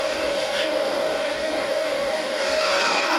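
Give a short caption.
Wood lathe running with a steady whine at about 2700 rpm while a gouge cuts the paper body of a pencil to a point. The scraping cuts come and go.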